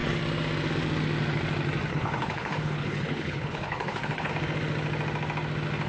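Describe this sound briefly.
Yamakoyo ZS1100 16 hp single-cylinder diesel engine, just started with the hand crank, running steadily.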